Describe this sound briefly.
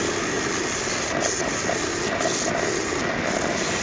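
Sandpaper rubbing against a turned wooden table leg as it spins on a simple wood lathe, a steady sanding hiss over the hum of the lathe's motor.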